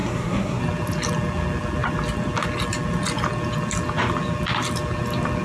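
People chewing food: wet mouth smacks and clicks at irregular intervals, heard up close.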